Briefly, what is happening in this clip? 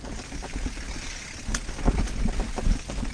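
Mountain bike riding fast down dirt singletrack: a steady low rumble of tyres rolling on dirt.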